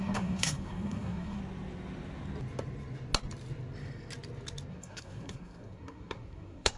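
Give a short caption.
Scattered sharp clinks and knocks of cookware and utensils being handled over a steady low hum.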